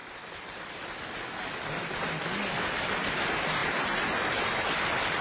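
Theatre audience applauding, a dense even clatter that fades in from silence and grows steadily louder.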